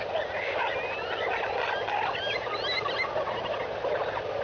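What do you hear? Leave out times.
Tropical forest wildlife chorus: many overlapping small chirps and short whistled glides over a steady hiss of calling animals.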